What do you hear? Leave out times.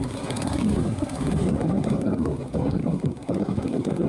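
Small engines of jukung outrigger fishing boats running steadily, rising and falling in loudness as the boats pass through choppy water.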